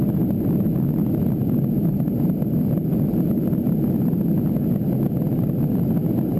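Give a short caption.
Cabin noise of a Boeing 737-200 at take-off thrust, its Pratt & Whitney JT8D engines giving a loud, steady, deep roar.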